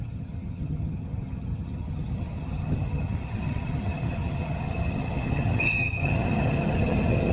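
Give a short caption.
The SL Gunma train, a steam locomotive with brown passenger coaches and a blue electric locomotive in the consist, approaching and passing with a growing rumble and wheels clattering over the rails.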